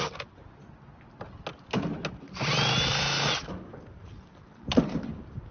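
Milwaukee cordless drill-driver backing out the screws of a car's plastic air filter housing: a brief run at the start and a second run of about a second, with a steady motor whine, about two and a half seconds in. A few sharp clicks in between, one near the end.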